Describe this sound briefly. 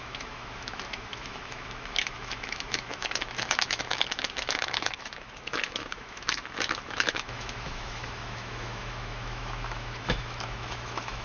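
Hand food preparation.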